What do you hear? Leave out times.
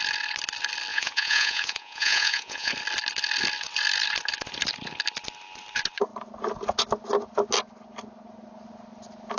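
Hand-stitching leather: needles pushed through the belt's buckle end and thread drawn tight, giving scratchy rustling and many small clicks, with the metal buckle clinking now and then.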